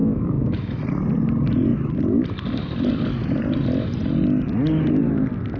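Off-road dirt bike engine revving up and down again and again as the throttle opens and closes, with scattered sharp clicks over it.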